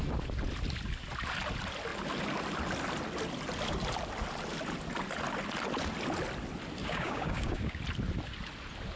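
Creek water splashing and lapping against a kayak's hull as it moves down rippled current, in many small irregular splashes, with wind rumbling on the microphone.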